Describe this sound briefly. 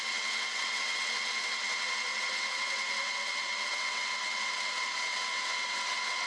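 Asus ESC4000 G2 2U server's cooling fans running very loud.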